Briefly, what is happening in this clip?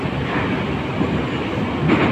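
Running noise inside an 81-722.1 metro car under way between stations: a loud steady rumble of the train.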